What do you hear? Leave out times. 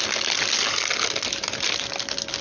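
Plastic packaging crinkling and rustling in irregular short bursts as it is handled, over a faint steady hum.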